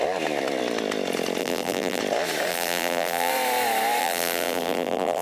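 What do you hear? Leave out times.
Powered pole saw cutting brush and small limbs.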